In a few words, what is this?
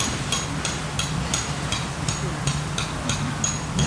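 animal chirp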